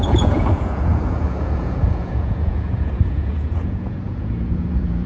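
Low, steady engine rumble from motor vehicles, with a steady low hum joining about four seconds in.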